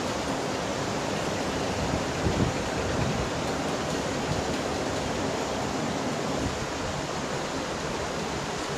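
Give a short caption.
A steady, even rushing hiss with no distinct events.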